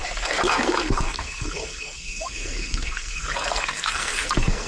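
Water splashing and trickling in small, irregular splashes and knocks, as of something moving through shallow river water.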